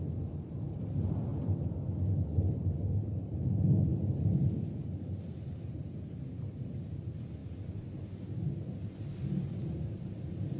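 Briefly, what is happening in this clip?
Thunder rolling in a night thunderstorm.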